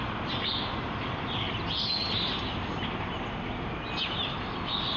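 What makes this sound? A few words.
birds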